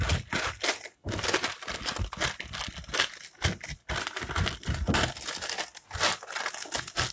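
Sheet of paper crinkling and rustling as hands press a slab of peanut brittle flat inside it and fold the paper over, in irregular strokes.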